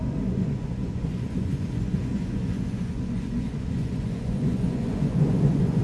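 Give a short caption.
Passenger train coach running at speed on the line, heard from outside its side.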